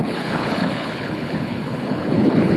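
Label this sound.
ocean waves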